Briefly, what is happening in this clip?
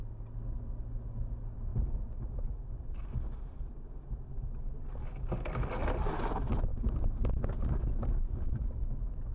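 Jeep engine running steadily at low speed on a snowy trail, heard from inside the cab.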